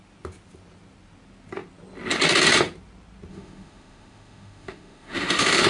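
Small DC motor driving a LEGO conveyor belt through plastic LEGO gears, running twice in short spells of under a second; the second spell builds up from a standing start, and each stops abruptly as the belt is switched off. A few light clicks come between the spells.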